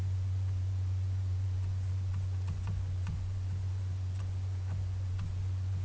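A steady low hum, with faint scattered ticks of a stylus tapping and writing on a tablet screen.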